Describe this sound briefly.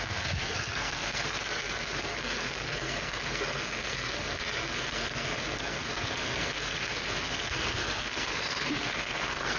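Skewered chicken pieces sizzling in butter on a hot flat griddle pan (tawa): a steady frying hiss, with a few faint clicks.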